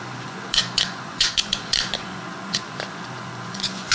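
Plastic packaging of a sealed trading card box being pried and torn open by hand: a quick run of sharp crackles and clicks about a second in, and one more near the end.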